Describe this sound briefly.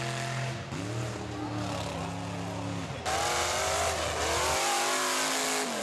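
Mud-bog trucks' engines revving hard as their tires churn through deep mud, the pitch climbing and falling again and again. The sound changes abruptly a few times as one run gives way to another.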